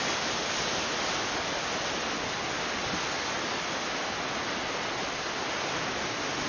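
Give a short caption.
Powerful ocean surf breaking over rocks: a steady rushing of white water, with no single wave crash standing out.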